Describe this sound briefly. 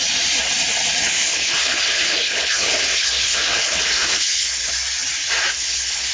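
Compressed air hissing steadily as it is blown into an opened fuel tank selector valve under a rag, blasting out leftover gasoline and lubricant.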